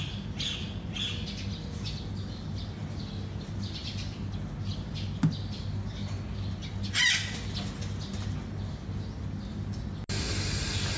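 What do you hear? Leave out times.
Great hornbill giving harsh, caw-like calls.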